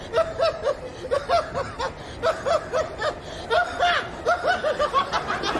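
A man laughing in runs of short, quick 'ha' pulses, several a second, with brief pauses between the runs.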